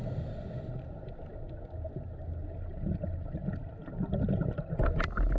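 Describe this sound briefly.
Muffled underwater sound through a camera housing: a scuba diver's regulator breathing.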